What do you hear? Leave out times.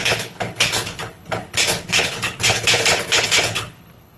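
Olivetti Studio 46 manual portable typewriter being typed on: fast runs of clacking keystrokes broken by short pauses.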